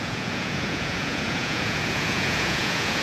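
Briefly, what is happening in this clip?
Ocean surf breaking and washing up the sand, rising and falling with each wave, with wind buffeting the microphone.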